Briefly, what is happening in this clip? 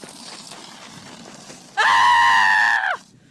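Plastic recycling bin scraping steadily as it slides over an icy driveway.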